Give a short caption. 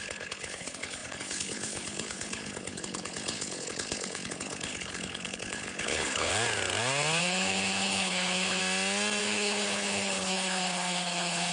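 Stihl MS 661 two-stroke chainsaw running.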